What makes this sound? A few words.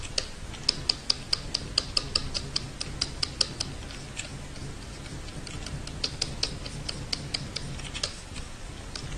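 computer input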